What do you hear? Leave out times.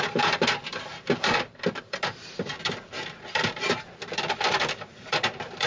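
Freshly washed dishes being put away into a camper's small cupboards: a dense run of clinks, knocks and clatter.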